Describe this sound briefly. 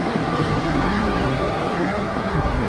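Churning whitewater of a river rapids raft ride, a loud, steady rush of water.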